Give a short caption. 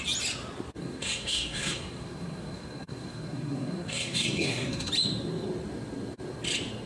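White-cheeked starling calls.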